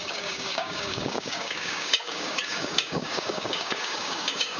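Egg and masala mixture sizzling on a large flat griddle (tawa), with a steel spatula scraping and clanking against the hot metal as it is chopped and turned. The sharpest clanks come about two and three seconds in, and again near the end.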